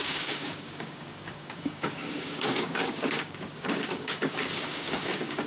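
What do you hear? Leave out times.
Thin plastic bag crinkling and rustling in irregular bursts as a cat shifts and paws inside it.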